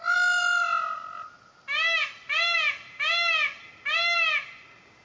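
Male Indian peafowl (peacock) calling loudly: one long, steady-pitched wail that fades, then four shorter calls in quick succession, each rising and falling in pitch.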